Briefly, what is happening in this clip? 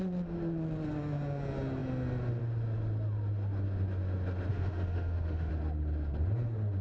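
Onboard sound of a Ligier JS49 sports prototype's Honda engine as the car slows after its hill-climb run.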